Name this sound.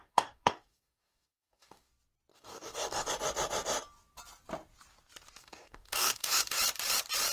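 hand saw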